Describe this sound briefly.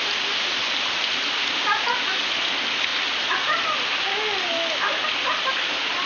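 Steady heavy rain falling and pattering on the ground and roofs, an even hiss with no let-up.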